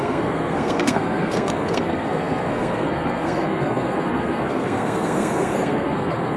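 Steady rush of river water, with a few light clicks of a knife blade working at a freshwater mussel's shell between about one and two seconds in.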